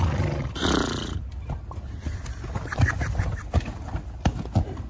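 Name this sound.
horse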